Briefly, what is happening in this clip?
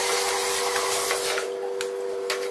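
A spoon scraping meatball dough from the inside of a stainless steel mixer pot: a steady rubbing hiss.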